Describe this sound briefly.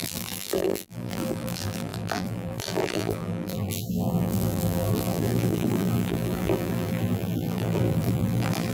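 White foam plastic being torn and pushed about in a metal frying pan: irregular crackling, scratching and small clicks, over a low steady hum.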